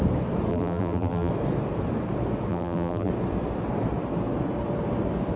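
Steady low rumble of room noise, with a faint steady hum, picked up through the lecture microphone.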